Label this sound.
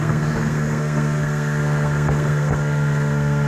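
outboard motor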